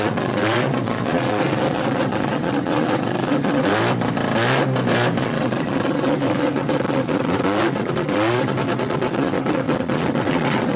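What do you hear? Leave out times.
A car engine revving.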